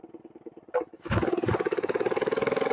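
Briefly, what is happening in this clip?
Small motorcycle engine running steadily while riding, heard from a helmet-mounted camera.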